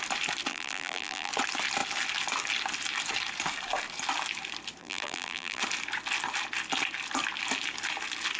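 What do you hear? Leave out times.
Gloved hands kneading raw chicken thigh pieces in marinade in a stainless steel bowl.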